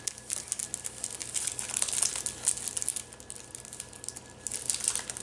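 Clear cellophane wrapper of a mazapan peanut candy crinkling as it is handled and peeled back: a rapid run of small crackles for about three seconds, then again briefly near the end.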